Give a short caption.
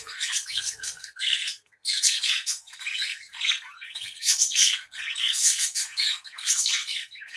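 Budgerigars chattering and squawking: a dense run of short, high-pitched calls with brief pauses.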